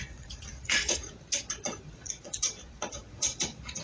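A rapid, irregular run of light clicks and ticks from handling the metal parts of a work table frame during assembly, the loudest about a second in.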